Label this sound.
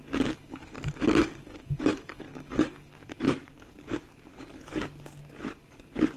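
ice chewing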